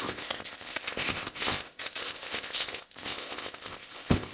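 Plastic bag rustling and crinkling as it is handled, in irregular crackling bursts with a few short pauses.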